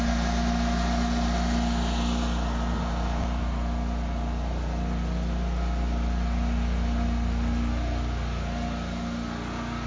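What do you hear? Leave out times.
Trailer-mounted carpet-cleaning and water-extraction machine running steadily, its engine and vacuum blower giving a constant hum with a few fixed tones.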